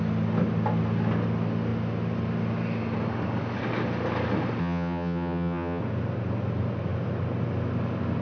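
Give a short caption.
Komatsu PC2000 mining excavator's diesel engine running under working load.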